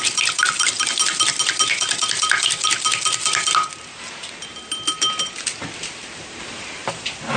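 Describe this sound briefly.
Kitchen crockery and utensil sounds: the clatter of chopped apples and rice going into a metal pot, and several sharp knocks against bowls.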